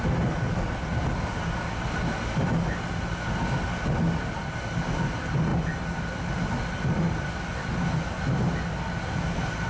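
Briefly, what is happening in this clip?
An RA2 diesel railbus running at speed, heard from inside the passenger saloon.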